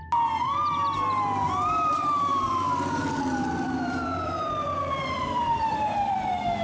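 Fire truck siren wailing. Its pitch rises quickly a couple of times, then falls slowly and steadily in overlapping sweeps over a low, steady rumble.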